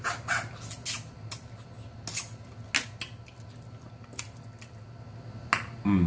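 A person eating snow crab up close: wet mouth smacking, sucking and sharp clicks, thickest in the first three seconds. A little after six seconds comes a brief hummed 'mm'.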